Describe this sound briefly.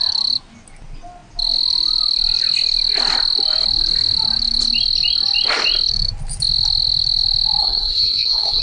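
Frogs and insects calling.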